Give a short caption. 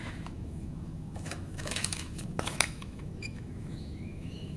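Plastic toy cars being handled on a cloth.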